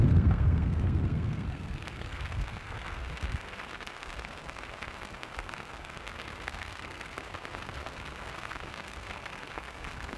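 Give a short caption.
Slabby pahoehoe lava flow front giving a steady crackling, scraping hiss as slabs of crust are dragged along the cooled older flow.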